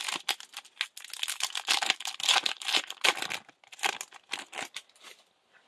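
A Yu-Gi-Oh! booster pack's foil wrapper crinkling and tearing as it is opened by hand and the cards are pulled out. The crackling stops about five seconds in.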